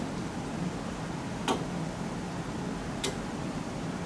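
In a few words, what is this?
multimeter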